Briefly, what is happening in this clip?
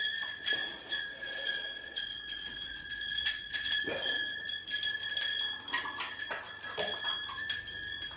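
Glass drops of an antique chandelier clinking and jingling as the light is handled and hung, with a few sharper knocks, over a steady high ringing.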